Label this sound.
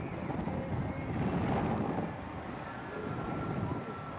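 wind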